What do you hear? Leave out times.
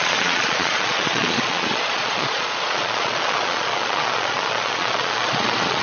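Steady rush of flowing water in a shallow stream channel, an even, unbroken hiss.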